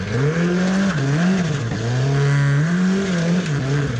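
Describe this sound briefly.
Formula offroad buggy's engine, heard from on board, revving up and down in quick repeated throttle bursts as it climbs a dirt hill.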